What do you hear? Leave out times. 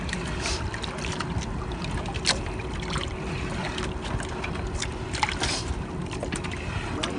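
Sea water lapping and sloshing against the side of a small wooden outrigger boat, with scattered small knocks and clicks from the boat.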